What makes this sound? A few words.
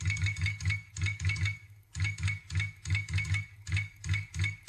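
knocking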